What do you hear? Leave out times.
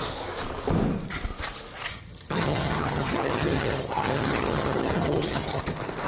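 White foam packing end cap being worked loose and pulled out of a cardboard shipping box: irregular scraping and rubbing of foam against cardboard, with several dull thumps.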